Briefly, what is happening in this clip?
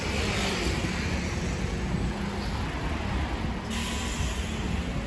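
Road traffic on a city street: vehicles running steadily with a continuous low rumble.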